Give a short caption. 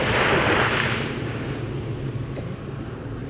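Small waves breaking and washing up on a sandy beach.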